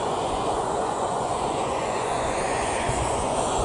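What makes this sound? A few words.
gas torch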